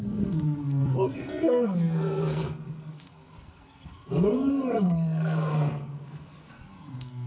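Adult male lion roaring in a bout: about four long roars, two to three seconds apart. Each one swells up in pitch, then drops into a long, low, drawn-out tail.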